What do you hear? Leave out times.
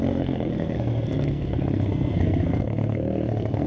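Malcor XZF 140 pit bike engine running under way, revving up and down repeatedly with throttle and gear changes, with knocks and rattles from the bike over the rough ground.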